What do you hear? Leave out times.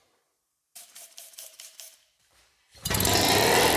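British Seagull two-stroke outboard motor being pull-started: a few light clicks and rattles.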